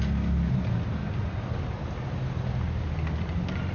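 Low, steady rumble of outdoor street background noise, heaviest in the first second while the phone is being moved.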